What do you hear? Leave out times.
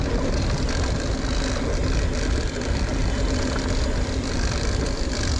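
Mountain bike descending a trail: a steady rush of wind and trail noise from the tyres and bike.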